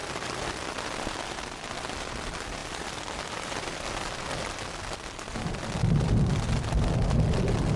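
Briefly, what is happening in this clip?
Heavy rain falling steadily on a backpacking tent's fly, heard from inside the tent.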